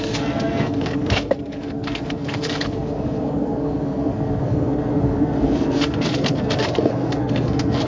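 Steady hum of an idling vehicle at the roadside, broken by short bursts of hiss and a sharp click about a second in and another near the end.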